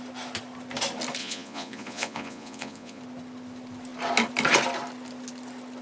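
Silicone spatula spreading thick cake batter over baking paper in a baking tray: soft, intermittent scraping and smearing, louder about four seconds in, after a sharp click right at the start. A steady low hum runs underneath.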